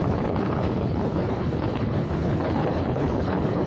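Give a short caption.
Wind buffeting a microphone on a moving motorcycle at road speed, with road and machine noise underneath.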